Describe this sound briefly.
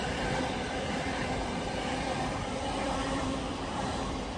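Freight train running through at speed.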